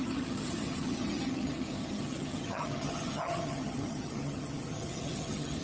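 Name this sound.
dog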